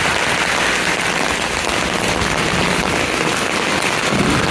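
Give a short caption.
Steady rain, with many sharp separate drop ticks throughout.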